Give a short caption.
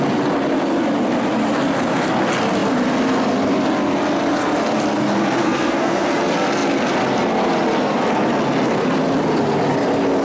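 A pack of short-track race trucks running at racing speed, their engines loud and steady. The engine notes rise and fall over and over as the trucks accelerate down the straights and lift for the turns.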